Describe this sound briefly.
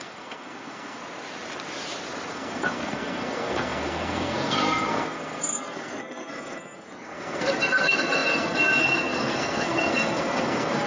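Electric street tram passing close by.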